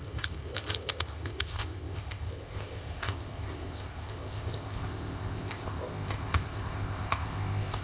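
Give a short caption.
Close-up eating sounds: chewing and crunching, with many sharp clicks of a wooden spoon scraping and tapping in a ration pouch.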